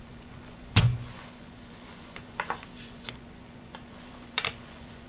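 Rubber dust boot on a National EZ6813 hammer drill's chuck being pried off with a screwdriver. There is one sharp snap with a dull thump about a second in, then a few light clicks and a quick double click as the parts are handled.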